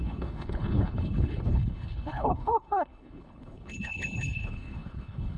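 Mountain bike rolling over dirt singletrack, with a rumble of tyres and trail, then a brass handlebar bell rung four times in quick succession about three and a half seconds in.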